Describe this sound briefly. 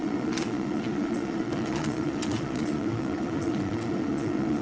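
Steady hum of a running air fryer, with a clear held tone.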